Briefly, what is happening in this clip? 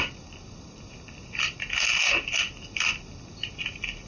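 A plastic Meilong 3x3 speed cube being turned fast by hand during a solve: quick runs of clicking, clacking layer turns broken by short pauses.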